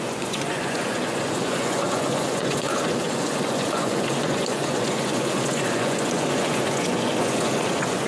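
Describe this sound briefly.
Broth with orzo and kale boiling in a cast iron skillet.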